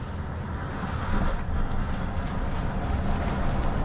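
In-cab noise of a Nikola electric semi truck accelerating hard from about 10 to 30 mph: a low rumble of tyres and road with no engine note, getting louder about a second in as speed builds.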